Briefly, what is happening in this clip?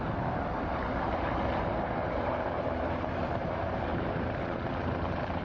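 Bell 206L LongRanger helicopter hovering low, its single turbine engine and rotor running loud and steady.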